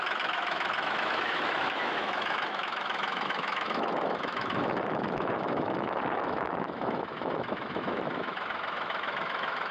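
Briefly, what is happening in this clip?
2021 John Deere 5055E tractor's three-cylinder diesel engine idling steadily.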